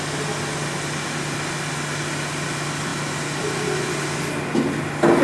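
Steady machine hum of an Otis elevator as the car arrives at the landing, then a knock about four and a half seconds in and the sliding doors starting to open.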